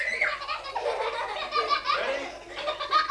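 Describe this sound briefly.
Several young children laughing and squealing in high voices.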